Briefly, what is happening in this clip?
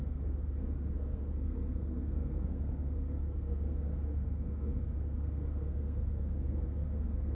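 Steady low rumble of a car under way, with engine and tyre-on-road noise and a faint constant hum above it.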